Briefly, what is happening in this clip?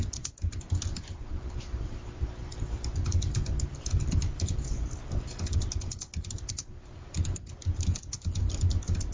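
Typing on a computer keyboard, irregular key clicks going on and off throughout.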